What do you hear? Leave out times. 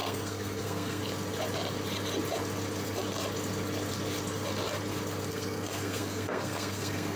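Kitchen knife cutting around the crown of a pomegranate, the blade making a scatter of small, irregular crunching clicks as it works through the tough rind.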